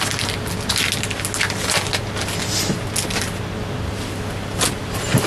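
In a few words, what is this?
plastic bag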